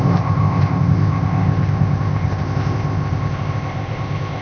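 Boat engine running steadily: a low drone with a faint steady whine above it.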